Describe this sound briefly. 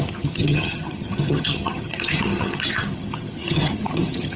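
Close-up chewing of a person eating rice and curry by hand: soft, irregular wet mouth clicks and smacks.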